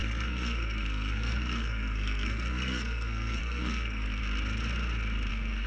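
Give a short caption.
Vintage racing motorcycle engines running on a start grid, a steady buzzing drone.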